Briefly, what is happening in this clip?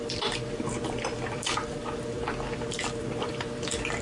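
Close-miked chewing of braised beef rib meat.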